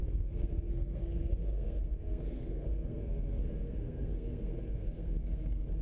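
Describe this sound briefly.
A vehicle engine running steadily as it drives over a rough dirt track, heard from inside the cabin: a constant engine hum over a low rumble of tyres and suspension on the ruts.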